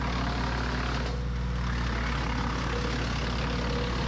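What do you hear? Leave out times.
Compact tractor engine running steadily, driving a tractor-mounted wood chipper.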